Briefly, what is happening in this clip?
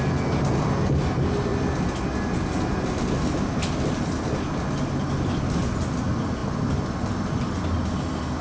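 Berlin commuter train running along the track.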